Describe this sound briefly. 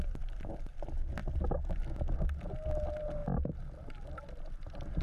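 Underwater reef noise picked up through an action camera's housing: dense crackling clicks over a steady low water rumble.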